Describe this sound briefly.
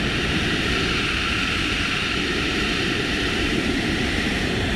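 Steady roar of rushing air over a helmet camera's microphone in skydiving freefall.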